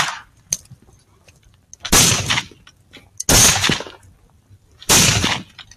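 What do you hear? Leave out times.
Rifle shots from several hunters firing together.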